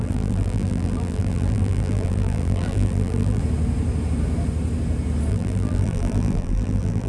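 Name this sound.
bus engine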